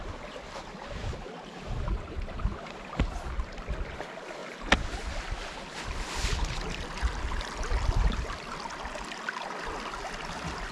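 Shallow mountain stream trickling over rocks, with irregular low rumbles of wind on the microphone and a single sharp click about four and a half seconds in.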